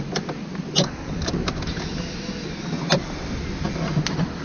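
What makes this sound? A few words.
outboard motor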